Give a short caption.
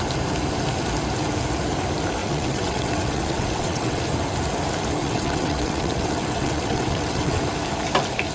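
Vinegar, water and brown sugar pickling liquid boiling hard in a pot: a steady bubbling.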